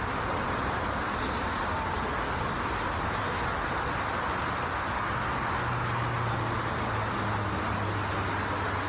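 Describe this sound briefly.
Jet noise of an Airbus A380's four engines as it lands on a wet runway: a steady rushing noise.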